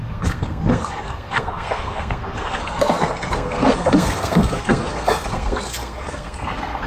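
Shallow, fast quick water rushing and splashing around a canoe's hull, with many short, irregular splashes.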